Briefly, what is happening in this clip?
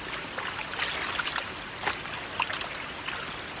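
River water lapping and trickling against a rocky bank, a steady wash with a few faint light clicks scattered through it.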